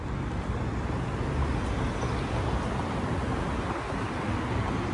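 Steady rushing outdoor noise with a strong low rumble, typical of city traffic; it cuts in abruptly at the start.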